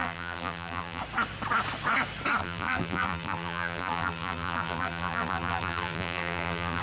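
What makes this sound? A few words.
chicken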